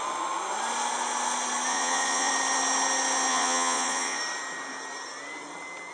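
Brushless electric motor (2208, 1800 kV) driving a 7x4 folding propeller on an RC flying wing in flight: a steady high whine that fades from about four and a half seconds in.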